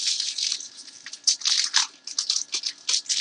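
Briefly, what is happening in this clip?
Plastic wrapping on a trading-card box being torn and crinkled by hand: a few short rustles.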